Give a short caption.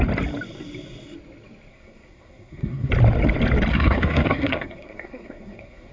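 A scuba diver breathing through a regulator: a quiet hiss on each inhale.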